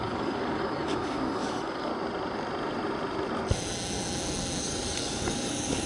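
A camera lens zoom motor whirs for about two and a half seconds, starting with a click about three and a half seconds in and cutting off sharply, over a steady background hum.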